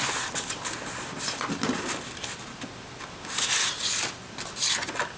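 Paper index cards being picked up and handled against a binder's pages, rustling and scraping, with two louder rustles a little past halfway.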